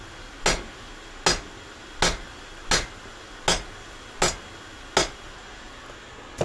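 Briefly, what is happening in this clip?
Hand forging a tent peg.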